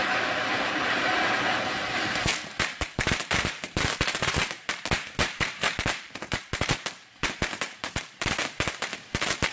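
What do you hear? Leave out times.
TNT Rocketman consumer ground fountain burning.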